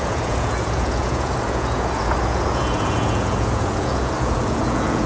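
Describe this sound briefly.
Meadow nature ambience: a steady hiss of wind through grass.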